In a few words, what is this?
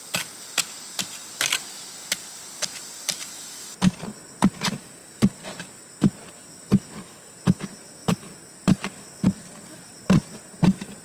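digging tool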